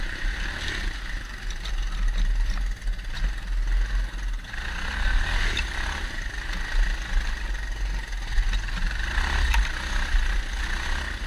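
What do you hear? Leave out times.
Dirt bike engine running as it is ridden along a loose-dirt trail.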